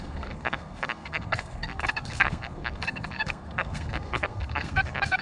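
XP Deus 1 metal detector in full-tones mode giving a quick, irregular string of short pitched beeps as the coil sweeps trashy ground. The jumbled tones mark junk targets such as foil and pull tabs.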